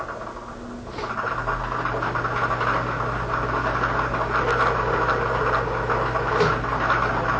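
Lottery ball-drawing machine running: a steady motor hum with the numbered balls rattling as they mix. It starts up about a second in and then runs evenly.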